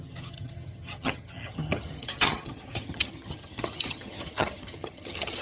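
Cardboard box being opened by hand: scattered faint taps, scrapes and rustles as the packing tape is slit with a knife and the flaps are pulled open.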